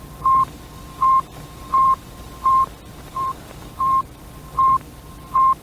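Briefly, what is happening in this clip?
Sputnik 1's radio beacon signal.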